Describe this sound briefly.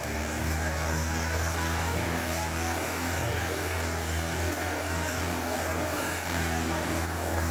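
Mahindra Arjun 605 tractor's four-cylinder diesel engine labouring as it pulls a heavily loaded sugarcane trailer across soft field ground. A steady low drone runs under a pitch that rises and falls repeatedly as the revs change.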